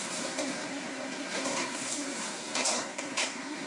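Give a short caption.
Jumbo prawns sizzling as they fry in a thick tomato-ketchup sauce in a pan, with a metal ladle stirring and repeatedly clacking and scraping against the pan.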